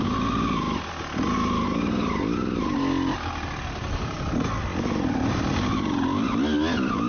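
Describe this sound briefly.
1999 Honda CR250R two-stroke dirt bike engine being ridden hard, revving up and dropping back again and again as the throttle is worked and gears are changed.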